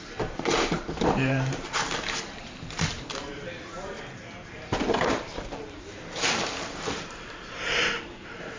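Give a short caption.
Hands handling a cardboard trading-card hobby box and a stack of foil-wrapped packs: scattered knocks, scrapes and rustles.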